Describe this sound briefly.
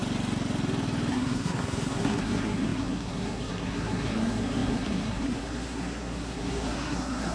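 Cub Cadet 2166 lawn tractor engine running steadily while the tractor drives with its front plow blade.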